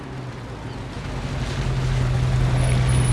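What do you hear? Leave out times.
A ship's horn sounding one long, low, steady note that swells in level, over a low rumble of vehicle engines.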